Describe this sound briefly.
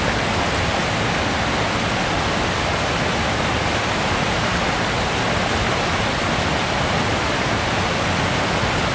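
Steady, unbroken rush of running water, an even hiss that holds the same level throughout.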